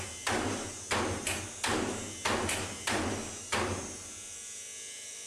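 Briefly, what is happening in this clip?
A sink vanity's cabinet door banging against its frame over and over: a few bangs.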